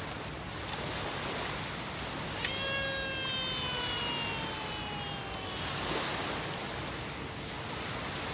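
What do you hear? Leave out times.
Two long casts with a Zziplex M427SU surf casting rod: each starts with a sharp swish as the rod is swung through.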